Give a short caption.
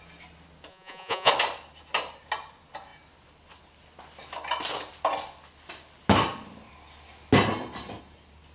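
Metal parts clinking and clattering as a stainless steel headlight trim ring and a rusty headlight bucket are handled and test-fitted into a grille's headlight pod. Scattered knocks and clicks.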